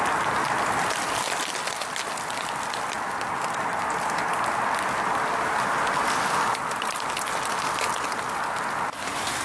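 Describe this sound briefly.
Steady rain falling on the shelter fabric overhead, a continuous hiss with many scattered drips tapping on it.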